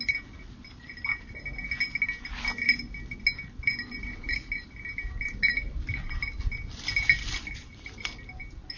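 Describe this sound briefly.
A hunting dog's bell collar jingling in irregular clusters as the pointer moves through the brush, with a few short bursts of rustling scrub.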